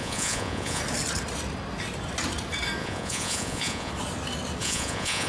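Scattered metal clinks and knocks of crane rigging hardware (chains, hooks and shackles) against steel, a sharp strike every second or so, the loudest near the end.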